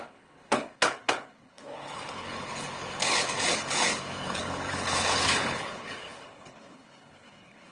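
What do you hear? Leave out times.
Sharp hammer strikes on wood.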